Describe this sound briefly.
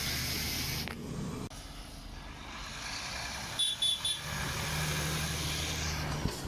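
Lorry engines running as trucks pass.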